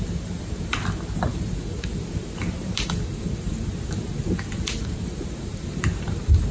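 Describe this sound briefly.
Thick foamy slime being stirred in a glass bowl with a thin stick.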